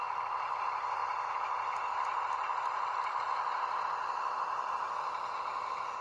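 Märklin H0 model freight train running past: a steady rolling rattle of metal wheels on the track, with a few faint clicks, cutting off abruptly near the end.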